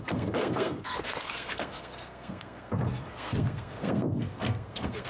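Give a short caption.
Rough-sawn pine boards being handled: irregular wooden knocks and scraping as a board is slid along and set in place on top of the board wall.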